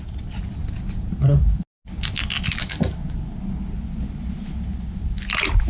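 Crinkling and tearing of a Mentos roll's wrapper as it is opened, a quick cluster of crackles about two seconds in. Near the end a louder rush as the mints go into the Coca-Cola and it starts to fizz and foam.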